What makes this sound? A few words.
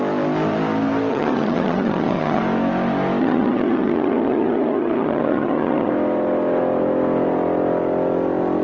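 truck engine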